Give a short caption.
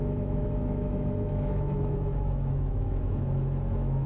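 Bobcat T650 compact track loader's diesel engine running steadily as the machine works with pallet forks.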